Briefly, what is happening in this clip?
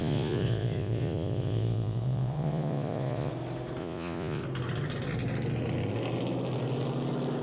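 Sports cars driving past one after another, engines revving as they accelerate, with repeated rising sweeps in pitch as they pull through the gears.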